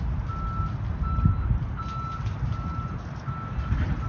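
Railroad crossing warning bell ringing in short, even single-tone pulses, about one and a half a second, while the gates are down and the crossing is active. A steady low rumble runs beneath it.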